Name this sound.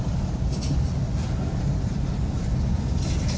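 freight train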